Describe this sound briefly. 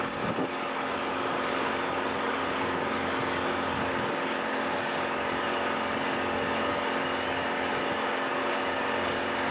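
Wind buffeting the microphone.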